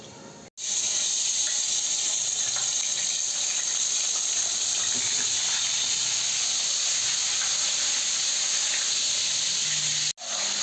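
Hot oil sizzling and bubbling steadily in a frying pan, starting about a second in, with a brief break near the end.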